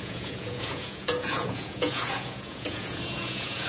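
A spatula stirring thick, reduced chicken curry in a metal kadai, scraping and knocking against the pan about four times over a steady sizzle of the frying masala.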